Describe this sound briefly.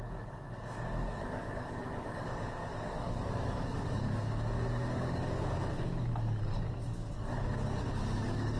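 Mercedes truck's diesel engine heard from inside the cab, pulling away through the gears: the engine note climbs and drops at each of two gear changes.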